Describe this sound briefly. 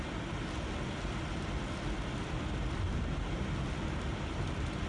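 Steady road noise inside a moving car: tyres hissing on a rain-soaked, water-covered road.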